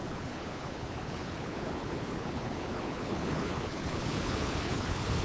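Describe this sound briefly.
Rough sea surf breaking against a rocky shore, with wind buffeting the microphone.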